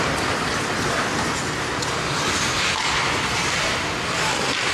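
Ice hockey play on an indoor rink: skate blades scraping and hissing on the ice, with a few short sharp knocks from sticks and puck.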